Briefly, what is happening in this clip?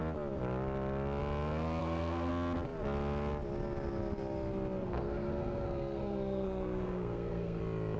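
Yamaha MT-07 parallel-twin with an aftermarket M4 exhaust, accelerating hard through the gears.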